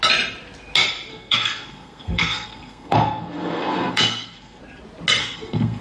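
Metal spoons clinking and scraping against ceramic plates as several people eat, about nine sharp ringing clinks at uneven intervals. The loudest comes about two and a half seconds in, followed by a second of softer scraping.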